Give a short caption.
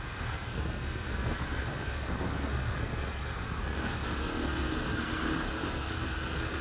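Motorbike engine running steadily at cruising speed, with wind rushing over the mounted camera's microphone.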